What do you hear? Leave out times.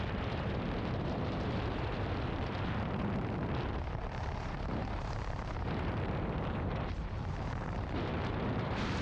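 Loud, steady wind rushing over the microphone during a parachute descent under an open canopy.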